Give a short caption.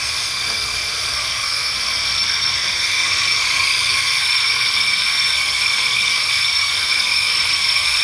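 Automated paint line running.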